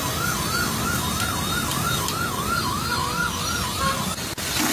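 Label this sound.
siren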